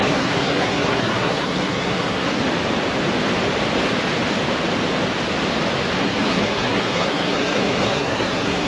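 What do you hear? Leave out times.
Ocean surf washing onto a sandy beach.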